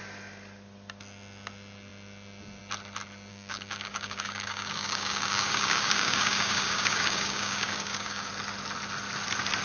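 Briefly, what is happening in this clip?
Vintage Märklin H0 model trains running on stamped-metal M-track: a steady rattle of wheels on the metal rails with scattered clicks, over a constant electric hum.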